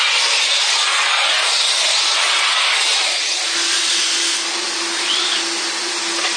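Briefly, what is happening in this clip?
Steam cleaner hissing a steady jet of steam through its wand's floor nozzle as the nozzle is worked over sofa cushions.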